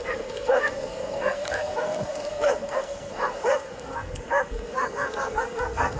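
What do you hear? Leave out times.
An animal yelping in short repeated calls over a continuous wavering whine.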